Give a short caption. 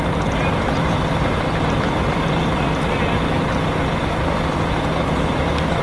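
Steady outdoor background noise: an even rumbling wash with a constant low hum, unchanging throughout.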